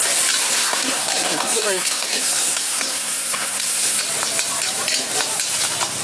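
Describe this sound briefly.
Chicken fried rice sizzling in a hot wok as it is stir-fried, with a metal spatula scraping and clacking against the wok many times.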